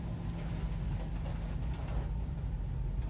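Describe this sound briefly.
Inside a moving vehicle on a wet road: steady low engine and road rumble with tyre noise, with a few short ticks now and then.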